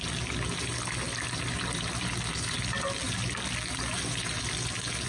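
Eggplant and other vegetables sizzling in oil in a non-stick frying pan, stirred with a wooden spatula that clicks and scrapes against the pan now and then.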